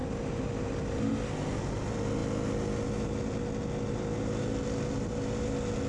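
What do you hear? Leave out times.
Four-stroke dirt bike engine running steadily at cruising speed, heard from on the bike.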